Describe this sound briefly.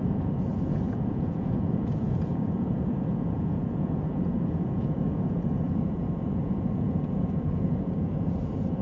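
Airbus A321 jet engines at takeoff thrust, heard inside the cabin over the wing.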